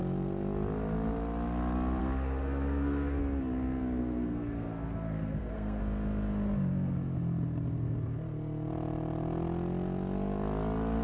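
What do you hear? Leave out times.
1993 Suzuki GS500E's air-cooled parallel-twin engine through a Takkoni slip-on exhaust with its dB-killer fitted, heard from on the bike while riding hard: the exhaust note climbs in pitch under acceleration and falls off again several times as the rider accelerates out of bends and rolls off into them. A low wind rumble runs underneath.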